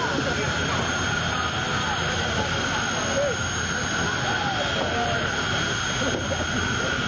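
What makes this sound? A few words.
jet engine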